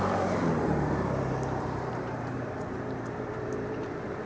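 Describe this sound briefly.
JR West electric commuter train moving slowly, its motors whining as several steady tones over a low rumble.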